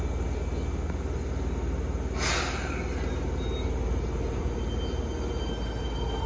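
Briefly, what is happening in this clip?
Fukuoka City Subway 1000N series train with Hitachi IGBT-VVVF inverter equipment humming steadily at the platform.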